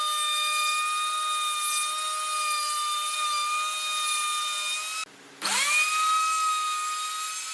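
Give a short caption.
Dong Cheng plunge router running with a steady high whine as it cuts a profile along the edge of a pine board.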